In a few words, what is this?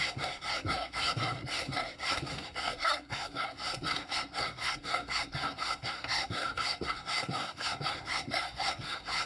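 hacksaw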